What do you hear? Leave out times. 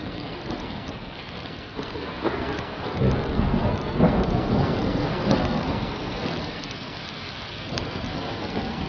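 Steady heavy rain with rolling thunder.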